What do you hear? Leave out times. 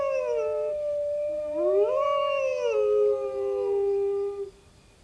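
Two wolves howling together in long, overlapping howls: one holds a steady pitch while the other rises and falls.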